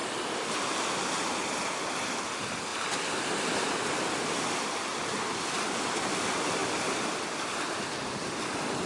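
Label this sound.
surf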